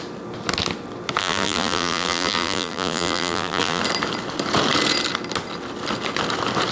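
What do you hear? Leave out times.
Clear cellophane flower wrappers crinkling and rustling in irregular bursts as bouquets are handled and unwrapped.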